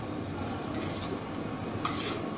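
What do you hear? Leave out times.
A spoon scraping and clinking against a bowl as a thick mayonnaise-and-cheese sandwich filling is mixed. There are about eight separate scrapes, heard over steady background noise.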